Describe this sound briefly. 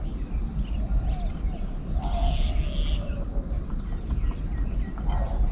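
Outdoor bird ambience.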